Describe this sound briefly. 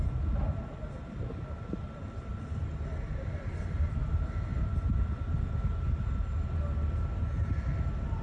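Motor of a small wooden abra boat running steadily with a low rumble, heard from aboard as it cruises along a canal.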